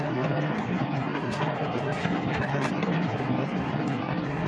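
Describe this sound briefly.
Semi-truck cruising at highway speed, heard from inside the cab: a steady drone of the diesel engine mixed with tyre and road noise.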